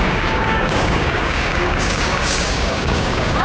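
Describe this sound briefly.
A wooden wushu staff striking and slapping the carpeted competition floor, and a performer's feet stamping and landing, in repeated sharp impacts.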